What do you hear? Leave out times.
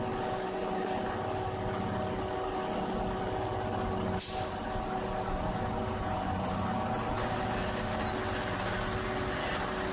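JR EF81 electric locomotive standing with its equipment humming steadily.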